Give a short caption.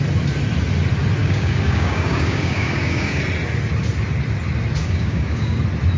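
GE U18C-type diesel-electric locomotive (CC 201) running as it shunts a short string of ballast and flat wagons past, a steady low engine drone with sharp clicks now and then of wheels on the rails.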